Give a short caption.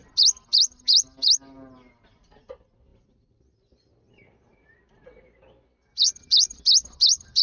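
Cinereous tit (gelatik batu) singing.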